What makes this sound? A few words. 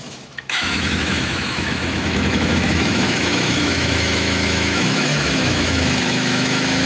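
motorcycle engine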